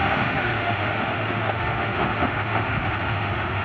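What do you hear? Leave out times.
1993 Volvo Autocar water truck's diesel engine running as the truck drives in at low speed, growing steadily louder as it approaches.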